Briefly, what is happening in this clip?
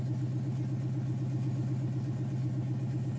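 V8 engine swapped into a Jeep Wrangler JK starting for the first time: it cranks briefly and catches, is revved unevenly a few times.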